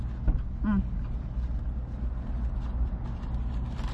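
Steady low hum of a parked car's engine idling, heard from inside the cabin, with one short click about half a second in.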